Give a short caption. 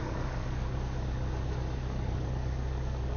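Cessna 172's piston engine and propeller running steadily at low power, a loud even drone heard from inside the cockpit.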